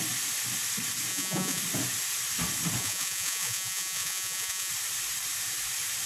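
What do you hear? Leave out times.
Spinach sizzling steadily in a frying pan.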